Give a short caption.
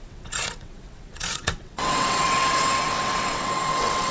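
Electric drill boring nozzle holes into a cast aluminium turbo compressor volute. A few short bursts of the drill come first.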